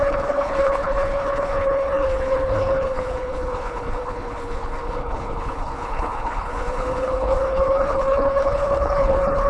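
Sur-Ron X electric dirt bike's motor whining steadily under way, one high tone over a low rumble. Its pitch sags slightly past the middle and rises again about six and a half seconds in as the bike picks up speed.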